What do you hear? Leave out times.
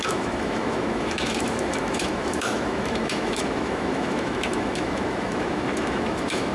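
Scattered small clicks and taps of plastic wire connectors and cables being worked through a hole in a cassette deck's metal chassis, at irregular moments over a steady background hiss.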